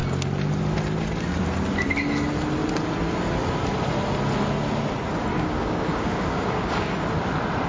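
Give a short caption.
1991 Buick Reatta's 3.8-litre V6 accelerating.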